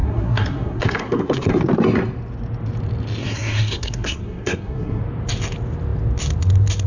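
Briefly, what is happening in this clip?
Trapped air and coolant hissing and spitting out of an opened bleed point on a pressurized intercooler coolant circuit, with crackling clicks through it: air still being purged from the system.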